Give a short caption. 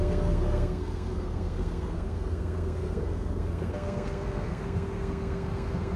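Engine rumble and wind noise from a ride on the harbour, in several clips cut together.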